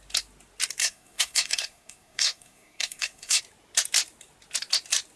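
3x3 speedcube being turned by hand: quick plastic clicks and short rasps of the layers turning, in irregular runs of about three or four a second, the loudest a little past halfway.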